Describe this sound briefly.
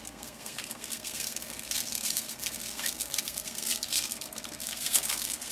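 Plastic wrapping crinkling and rustling in the hands while a new print head and its ribbon cables are handled, with many small ticks and clicks, over a steady low hum.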